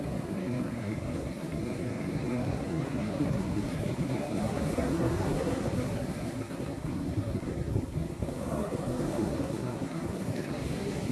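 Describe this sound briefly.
Ocean surf breaking on a sandy beach: a steady, heavy rush of waves that swells louder a few times as sets come in.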